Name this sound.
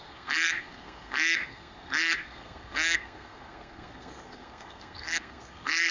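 duck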